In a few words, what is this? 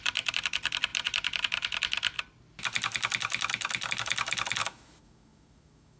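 computer keyboard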